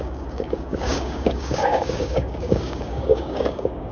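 Hands handling a hard plastic Givi B45NM Atlas motorcycle top case, feeling at its lid and release latch to open it: scattered small clicks, taps and rubbing on the plastic.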